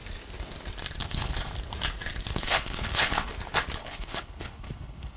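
Foil wrapper of a 2017-18 Select basketball card pack being torn open, a run of quiet crackling rips and crinkles that is loudest about two and a half seconds in.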